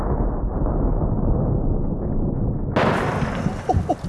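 Slowed-down sound of a magnum revolver shot blowing apart a watermelon: a long, deep, muffled rumble with no high end. About three seconds in it cuts off abruptly into real-time outdoor sound.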